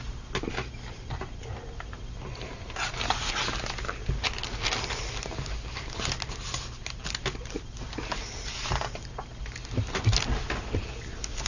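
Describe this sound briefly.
Rustling and brushing of a picture book's paper pages and cover as it is handled close to the microphone, in several scattered spells.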